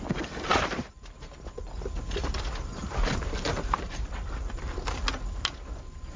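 Horses' hooves clopping irregularly on dry dirt, with scattered knocks and shuffling.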